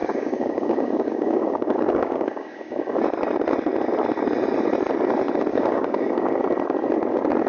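Steady rush of wind and road noise on the microphone of a moving motorcycle. The noise dips briefly about two and a half seconds in.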